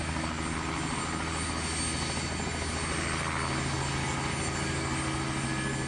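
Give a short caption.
Boeing CH-47F Chinook starting up, its tandem rotors turning slowly.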